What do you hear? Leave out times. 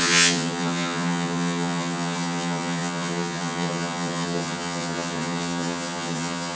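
Brass clock movement ticking in quick, small clicks over a faint steady hum.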